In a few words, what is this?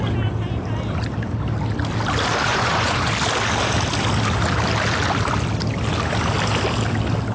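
sea waves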